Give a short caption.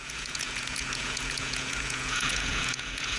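Motorcycle engine heard from an onboard camera at track speed, with heavy wind rush on the microphone.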